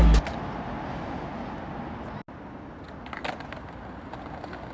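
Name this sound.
skateboard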